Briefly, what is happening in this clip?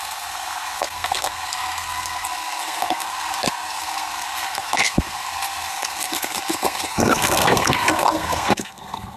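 Hand-squeezing limes over a plastic tub.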